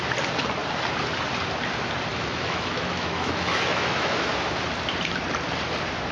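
Sea water lapping and splashing around a kayak, with wind buffeting the microphone: a steady rushing noise with a low, even hum underneath.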